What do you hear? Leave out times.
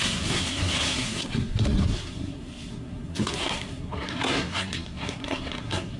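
Unpacking a flat-packed metal server rack: cardboard flaps and packing tape rustling, bubble wrap and plastic bags crackling as the wrapped steel rails are handled.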